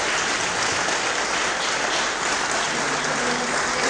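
Audience applauding steadily with a few cheers and shouts mixed in.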